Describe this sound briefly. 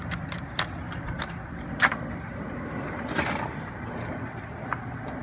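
Scattered sharp clicks and knocks from live blue crabs being handled with gloves and a metal pick and laid into an aluminium steamer pot.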